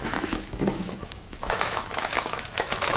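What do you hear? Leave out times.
A motherboard in its metallic anti-static bag being handled and lifted out of its cardboard box, the bag's plastic crinkling with small taps and clicks.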